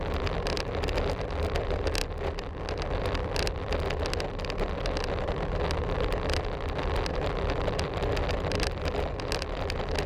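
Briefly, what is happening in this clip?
Wind rushing over a GoPro Hero 4's microphone on a moving bicycle: a loud, steady rush with frequent small clicks and rattles.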